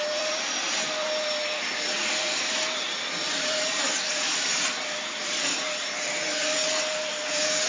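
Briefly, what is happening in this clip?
Vacuum cleaner running steadily with a constant motor whine, and repeated short surges of rushing, rubbing hiss as the nozzle is worked over a Bengal cat's fur.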